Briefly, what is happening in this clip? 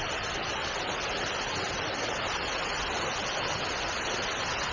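Full-flowing waterfall, a steady rush of falling water.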